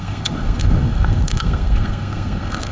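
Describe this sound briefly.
Irregular clicks and crackles of cooked giant freshwater prawn shells being pulled apart by hand, with eating sounds.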